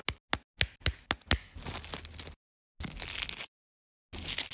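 A small metal spoon tapping an eggshell, a quick run of about ten sharp taps in the first second and a half, then three short stretches of eggshell crackling as the shell is cracked and picked apart, with clean gaps of silence between them.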